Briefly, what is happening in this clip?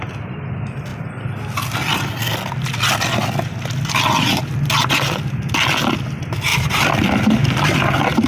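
Hand trowel scraping and scooping wet cement mortar and spreading it into a slab mould.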